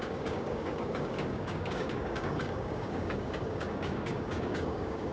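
Freight train rolling by: a steady rumble with the clickety-clack of wheels over rail joints, about three clicks a second.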